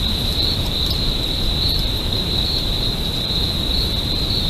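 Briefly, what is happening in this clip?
Crickets chirping at night in a steady, high, pulsing chorus over a faint low hiss.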